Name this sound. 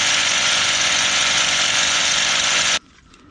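power tool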